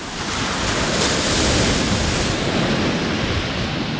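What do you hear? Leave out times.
Small waves breaking and washing up a pebble beach, swelling loud and easing off again.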